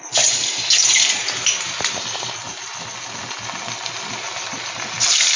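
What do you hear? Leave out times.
Raw potato slices frying in hot oil in a deep pan.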